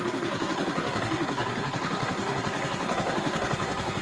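The engine of an outrigger fishing boat running steadily under way, with a fast, even pulsing beat.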